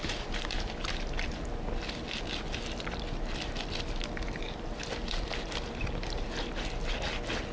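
Bare hands squishing and rubbing wet seasoning into raw fish pieces in a plastic bowl, marinating the fish: irregular wet smacks and small clicks.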